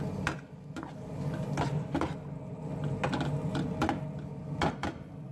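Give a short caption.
A utensil clinking and scraping against a metal pan as shrimp are stirred and tossed, in scattered sharp knocks over a steady low hum.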